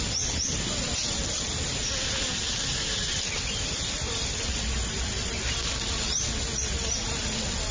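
Forest ambience: a steady, high-pitched insect drone, with a few short rising bird chirps near the start and again near the end, and a few faint clicks.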